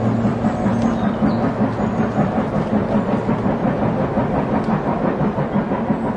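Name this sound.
steam locomotive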